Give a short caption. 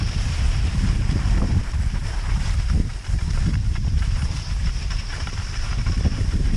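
Wind buffeting the microphone while moving on skis, a loud uneven low rumble that swells and dips.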